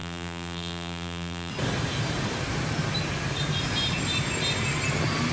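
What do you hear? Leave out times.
Dense city traffic of motorbikes and cars, engines running in a steady din.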